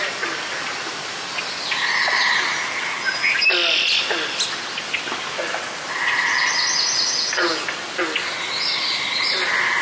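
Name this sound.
soundtrack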